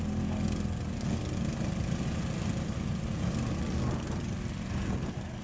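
Two racing lawn tractors' small engines running loud, then pulling away as the tractors launch off the start line and drive off across the grass.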